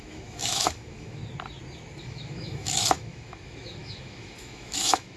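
A freshly sharpened chef's knife slicing a raw purple sweet potato on a wooden cutting board: four crisp cuts, each ending in a knock of the blade on the board. The hard, dense tuber makes each slice take a firm push.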